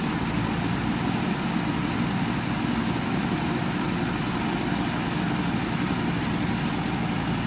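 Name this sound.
backhoe loader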